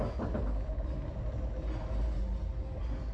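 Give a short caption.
Steel roller-coaster train running on its track with a steady loud rumble through a dark enclosed section.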